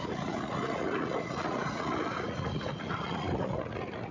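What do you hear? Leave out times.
Engine and wind noise from a moving two-wheeler, a steady run with wind buffeting the microphone.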